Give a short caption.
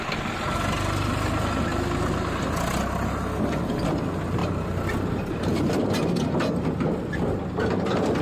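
Swaraj 744 FE tractor's three-cylinder diesel engine running steadily.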